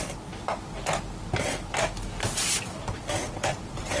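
A handheld Fast Fuse tape-gun adhesive applicator pressed and drawn along the edges of cardstock panels. It gives a string of short clicks and rasps, about two a second.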